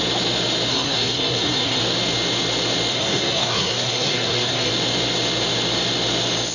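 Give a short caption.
Table saw running continuously while ripping strips of hard Lyptus wood fed along the fence with a push stick.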